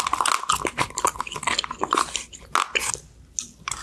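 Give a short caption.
Close-miked gum chewing: a mouth working Ice Breakers Ice Cubes fruit punch gum, with rapid wet smacks, clicks and crunches.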